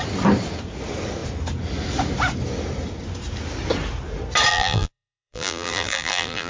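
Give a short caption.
Irregular metallic clinks, knocks and scrapes as the tubular steel burners of a gas-fired steam boiler are handled and set in place, along with tools being picked up and put down.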